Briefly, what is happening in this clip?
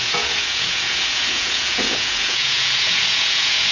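Ground-beef meatballs frying in hot vegetable oil in a nonstick pan: a steady sizzle, with occasional clicks and scrapes from tongs turning them.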